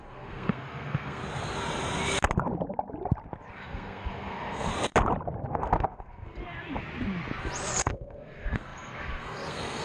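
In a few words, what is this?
wave pool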